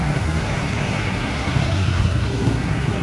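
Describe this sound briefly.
City road traffic: the steady low rumble of passing cars and heavier vehicles on a busy avenue.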